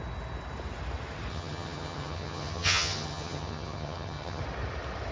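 Distant GE diesel freight locomotives approaching, a low, steady rumble. About halfway through, a short, sharp hiss of released air, the loudest sound.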